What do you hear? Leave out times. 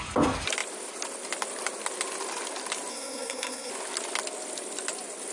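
Metal spanners clicking and clinking against engine bolts in a car's engine bay, in scattered irregular ticks.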